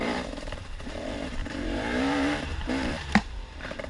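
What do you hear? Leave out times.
Off-road motorcycle engine revving up and down again and again as the rider works the throttle through the woods, with a steady low rumble of wind on the helmet-mounted microphone. A few sharp knocks come through.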